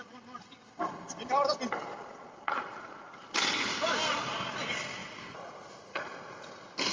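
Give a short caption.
Men's voices shouting and calling out during a cricket game, ringing with a long echo off the bare steel walls of an empty cargo hold, with a few sharp knocks.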